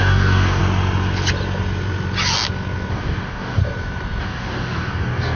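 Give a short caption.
Road traffic passing close by on a highway: four vehicles in turn swell and fade, with scattered small clicks between them.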